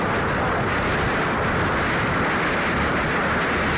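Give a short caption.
Steady rush of wind on the microphone of a phone carried in a moving vehicle on a road.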